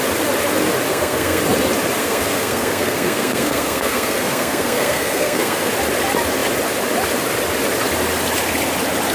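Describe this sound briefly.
Steady rush of flowing creek water, with a few faint knocks.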